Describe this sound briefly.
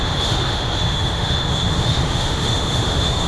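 A steady, pulsing high insect chorus over a low continuous rumble from a passing freight train.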